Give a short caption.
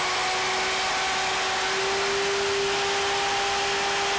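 Router running at full speed while its bit surfaces a board, taking a shallow pass of about 1/16 to 1/8 inch: a steady high whine over a hiss of cutting, the pitch shifting a little now and then.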